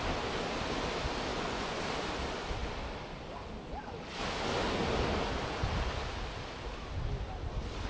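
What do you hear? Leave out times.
Small sea waves washing onto a sandy beach.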